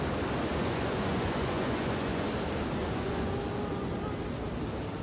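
The Rhine Falls at close range: a loud, steady rush of heavy falling water, with a voice faint beneath it. The sound cuts off suddenly near the end.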